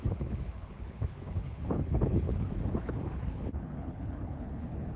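Wind buffeting a phone microphone: loud, gusty rumbling that swells and drops irregularly.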